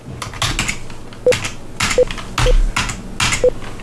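Computer keyboard being typed on: a string of separate keystroke clicks at an uneven pace.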